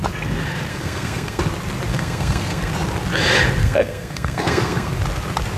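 Lecture-hall room tone: a steady low hum under a faint even hiss, with a brief louder hiss a little past halfway and a faint click about four seconds in.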